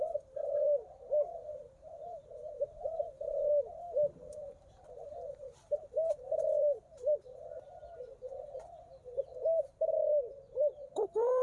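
Several captive spotted doves cooing at once, their short arched coos repeating and overlapping without a break. A louder, nearer bird starts cooing near the end.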